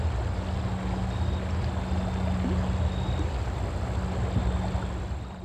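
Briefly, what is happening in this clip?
Steady rush of flowing river water with a low, steady hum underneath.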